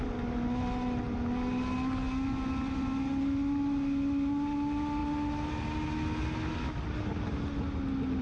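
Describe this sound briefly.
A Legend race car's four-cylinder Yamaha motorcycle engine, heard from inside the cockpit at race pace on a dirt oval.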